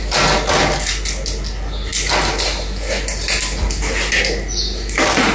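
Scattered light knocks and rustles from things being handled in a kitchen, a few short sounds a second apart, the loudest about four and a half seconds in.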